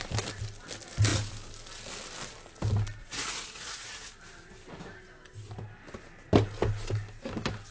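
Hands opening a cardboard box and handling packaging: tearing and plastic crinkling with a few soft knocks, in irregular bursts, with a quick run of knocks near the end.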